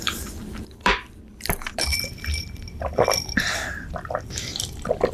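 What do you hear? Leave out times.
Close-miked eating sounds: crackly chewing and crunching of food.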